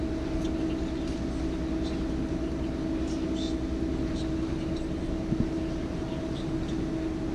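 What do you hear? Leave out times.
Canal tour boat's motor running steadily: a constant hum over a low rumble.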